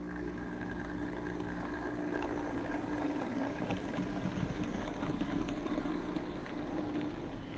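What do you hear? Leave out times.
Model railway train running.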